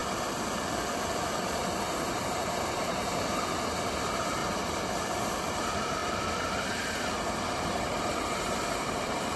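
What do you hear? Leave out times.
MAP gas hand torch burning with a steady hiss, its flame heating a clogged chainsaw spark arrestor screen red hot to burn off the carbon deposits.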